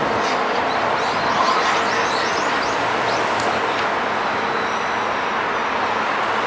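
Steady outdoor background noise, with a quick run of faint high bird chirps between about one and two and a half seconds in.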